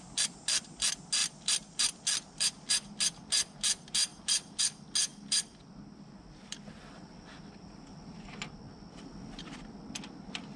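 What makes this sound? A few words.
ratchet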